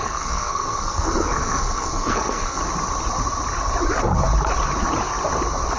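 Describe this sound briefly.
Kayak paddling.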